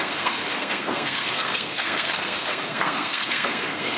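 Paper rustling: the thin pages of Bibles being turned and leafed through, a dense irregular rustle with no single loud stroke.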